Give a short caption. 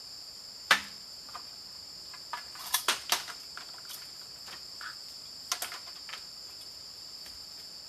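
Sharp knocks and taps of bamboo poles being handled and set in place, scattered through.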